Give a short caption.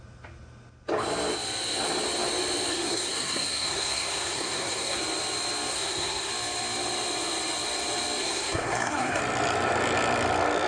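A short sharp hit.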